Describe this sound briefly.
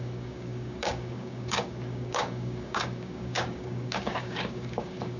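Glittery clear slime mixed with eyeshadow being pressed and poked by hand, giving sharp wet clicks and pops.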